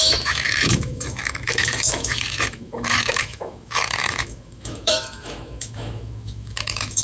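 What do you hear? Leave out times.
A wet, square-section slate pencil being snapped and crumbled by hand.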